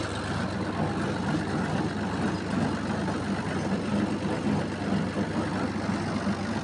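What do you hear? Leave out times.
Fiat 480 tractor's diesel engine running steadily while it tows a trolley, heard from on board.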